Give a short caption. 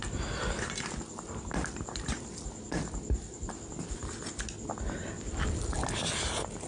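Close-up eating sounds of rice mixed with kadhi, eaten by hand: wet chewing and lip smacking, with many short clicks and fingers squishing the rice against a steel plate.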